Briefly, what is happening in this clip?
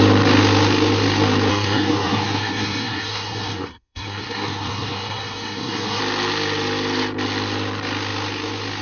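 Chainsaw engine running, its level swelling and easing as it goes.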